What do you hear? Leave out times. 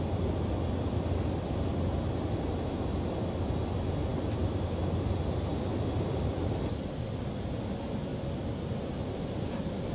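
Steady roar of aircraft engines and rushing air in flight.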